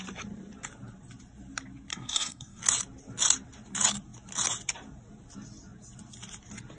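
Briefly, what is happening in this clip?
Art materials being handled on a tabletop.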